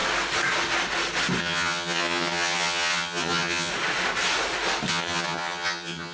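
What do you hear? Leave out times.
Mesh bath sponge scrubbing soapy skin in quick, repeated rubbing strokes.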